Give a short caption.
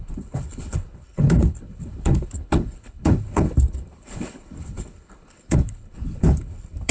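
Many irregular knocks and thumps on a small fishing boat, coming in quick clusters with short pauses between them.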